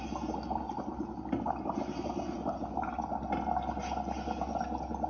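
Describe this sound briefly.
Electric guitar through a small combo amp holding warbling, wavering notes, with a steady low hum underneath.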